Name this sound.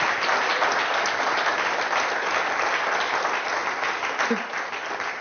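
applause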